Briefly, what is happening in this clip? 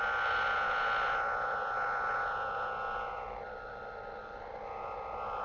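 Radio receiver hiss carrying Jupiter's radio emission.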